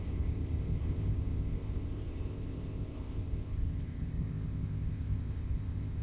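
Steady low rumble of a Mercedes-Benz car driving, its road and engine noise heard from inside the cabin.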